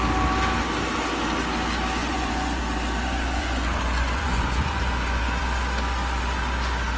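Massey Ferguson 385 tractor's four-cylinder diesel engine running steadily at about 1800 rpm under load, pulling a tined cultivator in first gear. The engine note fades somewhat as the tractor moves away.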